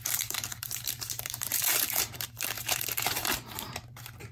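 Foil wrapper of a Magic: The Gathering booster pack being torn open and crinkled in the hands, a quick run of crackles that thins out near the end as the cards come out.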